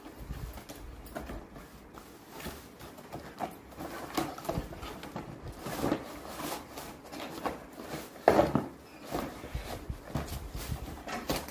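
Long cardboard box being handled and opened: scraping and rustling of cardboard and tape, with irregular knocks and one louder thump a little under eight and a half seconds in.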